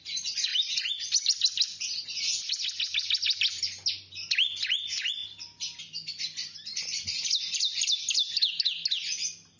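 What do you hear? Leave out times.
Caged prinia (prenjak) singing loud, very fast trills of rapidly repeated high notes, in long runs broken by short pauses.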